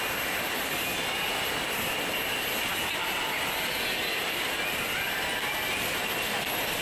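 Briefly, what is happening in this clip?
Steady background hubbub with faint, indistinct voices and no distinct events.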